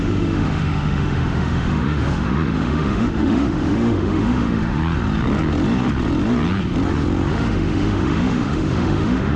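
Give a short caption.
Off-road motorcycle engine running hard on a trail ride, its pitch rising and falling continually as the throttle opens and closes.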